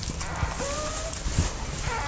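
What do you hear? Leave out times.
Newborn puppy crying.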